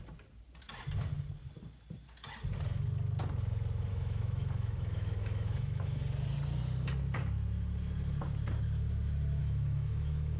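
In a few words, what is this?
loader engine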